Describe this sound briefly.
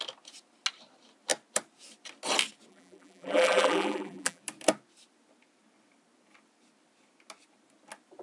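Small magnetic metal balls clicking sharply as they snap together, in many separate clicks.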